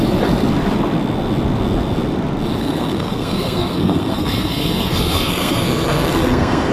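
Wind buffeting the microphone over ocean surf washing against rocks: a steady, rushing noise.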